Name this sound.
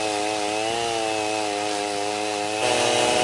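chainsaw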